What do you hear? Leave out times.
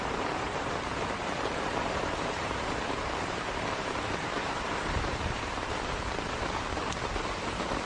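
Heavy rain falling steadily onto a wet, muddy road and its puddles, a dense even hiss.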